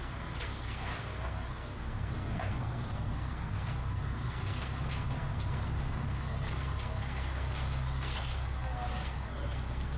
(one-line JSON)
{"title": "新北市板橋區 - ayatakahashi", "date": "2013-07-08 10:30:00", "description": "Thunderstorm, inside the house, Zoom H4n", "latitude": "25.03", "longitude": "121.47", "altitude": "14", "timezone": "Asia/Taipei"}